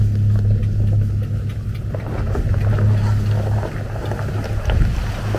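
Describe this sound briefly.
Jeep engine running at a steady low drone.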